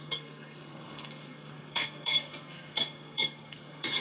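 Metal spoon clinking and scraping against a bowl while scooping food: about eight sharp clinks, mostly in pairs, with a quiet gap of about a second and a half after the first two. A faint steady low hum runs underneath.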